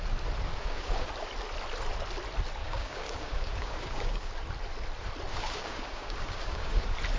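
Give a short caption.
Fast-flowing river water rushing over a stony ford around the legs of people wading it barefoot, with splashes from their steps.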